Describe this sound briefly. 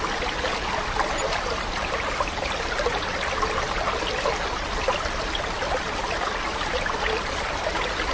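Shallow stream running over pebbles: a steady, even rush of water full of small trickles and splashes.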